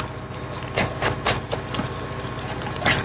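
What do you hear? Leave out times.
Close-up chewing and mouth-smacking of a person eating rice and boiled pig trotters by hand, a scatter of short wet clicks, over a steady low hum.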